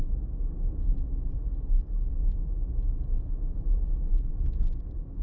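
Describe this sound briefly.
Steady low road rumble of a car's tyres and engine heard from inside the moving car.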